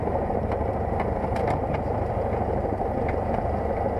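Cessna 172's piston engine and propeller running at low power, a steady rumble, as the plane rolls out on the runway after landing; a few faint clicks sound over it.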